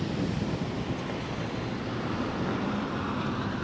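Steady rush of wind on the microphone over a small motorcycle riding along a gravel road.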